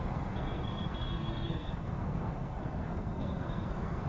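Motorcycles riding slowly in a group through city traffic, heard from the rider's seat of a Yamaha R15 V3: a steady low rumble of engines and road noise. A faint high tone sounds from about half a second to two seconds in.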